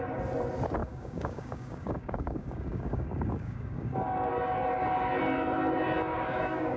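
A multi-tone horn sounds as a chord of several steady notes. It cuts off about a second in, and after a gap of scattered knocks it sounds again in a long blast from about four seconds in.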